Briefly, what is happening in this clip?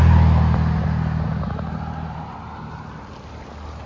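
A car drives past.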